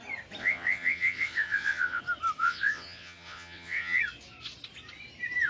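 Caged songbird singing: a quick run of short whistled notes, about five a second, sliding down in pitch and then rising again, followed by a few separate notes.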